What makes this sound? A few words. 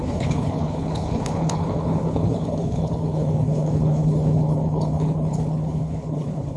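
rumble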